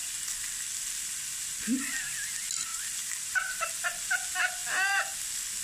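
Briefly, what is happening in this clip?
Diced onions sizzling steadily in hot oil in a stainless-steel pan.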